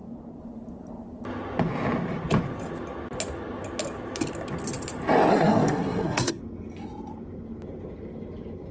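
Glass clip-top jar being opened: its metal wire clasp clicks and clinks against the glass in a run of sharp knocks, with a louder rasping scrape about five seconds in, then quiet.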